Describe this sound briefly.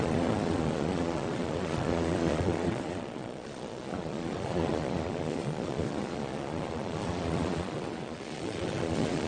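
Ocean surf.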